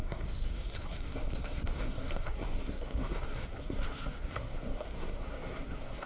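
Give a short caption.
Close-miked chewing with wet lip smacks and mouth clicks from a person eating rice and curry by hand, one irregular click after another. Soft squelches of food being mixed by hand on a steel plate come in between.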